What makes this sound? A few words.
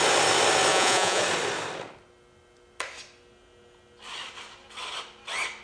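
RC boat motor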